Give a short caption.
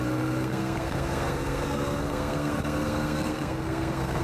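Kawasaki KLX125's single-cylinder four-stroke engine under acceleration on the road.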